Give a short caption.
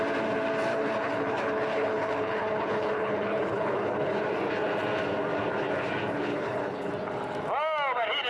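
Several D Stock hydroplanes' two-stroke racing outboards running flat out at racing speed, a loud, steady engine note made of several overlapping tones.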